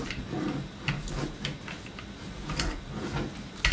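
Irregular light clicks and ticks from an encaustic painting iron being dragged across and lifted off waxed card while the sky is laid in, the sharpest near the end.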